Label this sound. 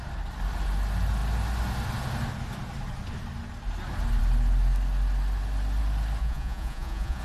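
bus engine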